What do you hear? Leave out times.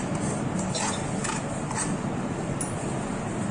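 A few faint light taps and clicks as chopped onion is shaken off a plastic vegetable-chopper tray into a steel mixing bowl, over quiet room hiss.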